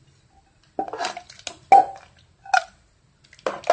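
Metal ladle scooping thick stew out of an aluminium pot and knocking against its side, with about five short ringing clinks, the loudest about two seconds in.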